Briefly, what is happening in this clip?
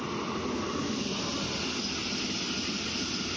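Freight train of covered hopper wagons, hauled by an E652 electric and a G2000 diesel locomotive, passing through the station without stopping.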